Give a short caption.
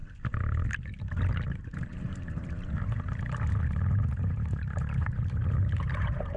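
Water rushing and knocking against an action camera held underwater by a freediving spearfisher.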